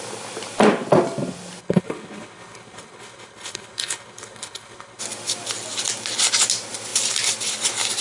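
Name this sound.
paper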